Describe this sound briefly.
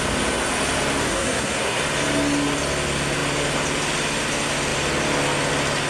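Morbark tub grinder running steadily under load while brush and logs are ground in its rotating tub: a constant engine drone with a dense grinding noise and a steady high whine above it.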